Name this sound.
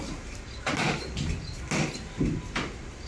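kitchen utensil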